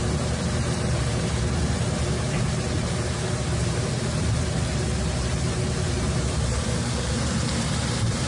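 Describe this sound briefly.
Frozen thin-sliced shabu-shabu beef sizzling in a hot nonstick frying pan.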